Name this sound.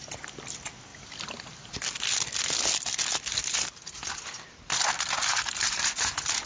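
aluminium foil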